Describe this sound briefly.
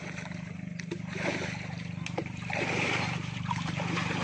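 Water sloshing and splashing as a person wades through a shallow pond.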